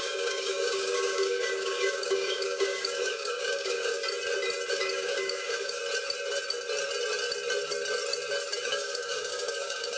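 Many cowbells worn by carnival masqueraders clanging together densely and without pause, a steady loud jangle of overlapping ringing tones.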